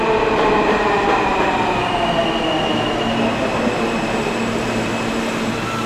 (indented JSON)
{
  "title": "Delancey St, New York, NY, USA - Fast car, fast train",
  "date": "2021-05-07 11:00:00",
  "description": "Recording made inside Delancey Street/Essex Street station.\nA man is singing the \"Fast Car\" while the F train approaches.",
  "latitude": "40.72",
  "longitude": "-73.99",
  "altitude": "10",
  "timezone": "America/New_York"
}